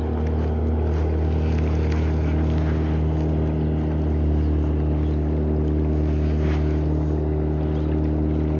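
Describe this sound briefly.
Steady low hum of a motorboat engine running on the water, growing slowly louder.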